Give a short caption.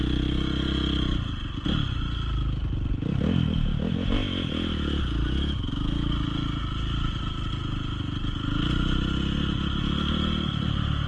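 Enduro dirt bike engine revving up and down over and over while riding an off-road trail.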